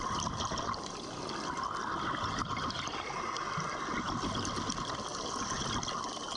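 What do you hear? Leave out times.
Underwater recording of continuous bubbling and water noise, with an uneven low rumble underneath.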